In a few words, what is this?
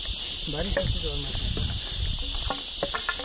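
insects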